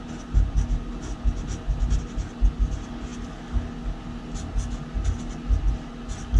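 Felt-tip marker writing on paper laid on a wooden desk: irregular short pen strokes with faint scratchy squeaks and light knocks of the hand and pen against the desk.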